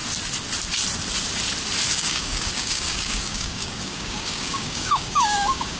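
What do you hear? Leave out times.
West Siberian Laika puppies scrambling through undergrowth, with a steady crackle of dry leaves and twigs.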